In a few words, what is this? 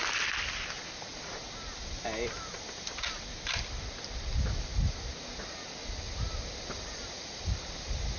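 rifle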